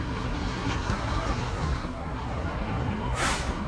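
Semi-truck diesel engine idling steadily, with a short burst of air hiss about three and a half seconds in.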